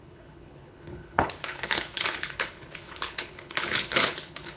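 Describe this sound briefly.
Plastic snack packet crinkling and crackling as it is handled and opened.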